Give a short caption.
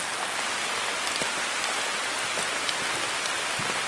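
A steady, even hiss like light rain pattering, with faint scattered ticks through it.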